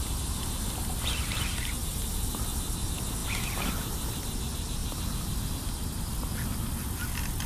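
A few brief animal calls, about one, three and seven seconds in, over a steady low rumble.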